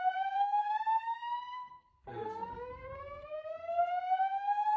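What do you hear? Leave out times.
Gentex fire alarm speaker strobes sounding the slow whoop evacuation tone of a Notifier NFS2-640 DVC voice-evacuation system.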